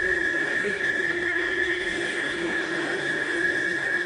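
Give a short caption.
Band saw and dust collection vacuum running together while a board is cut, a steady machine hum with a constant high whine over it.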